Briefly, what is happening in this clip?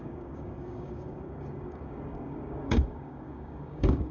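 A Chrysler Pacifica minivan's hood being pushed shut.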